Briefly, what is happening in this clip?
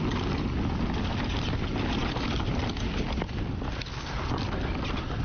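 Mountain bike rolling fast down a rough trail: a steady clatter and rumble of tyres and bike over stones and ground, with wind rumbling on the microphone.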